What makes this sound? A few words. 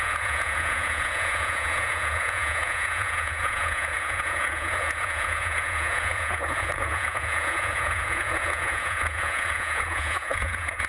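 skiing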